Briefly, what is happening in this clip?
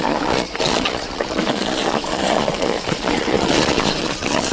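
Mountain bike riding down a rocky, dusty trail: tyres crunching over loose stones and the bike rattling, with many quick knocks as it hits rocks.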